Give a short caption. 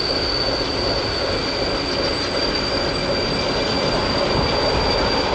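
S200 diesel locomotive hauling a train slowly around a curve, its engine running under a steady high-pitched wheel squeal from the curved track. The train grows gradually louder as it approaches.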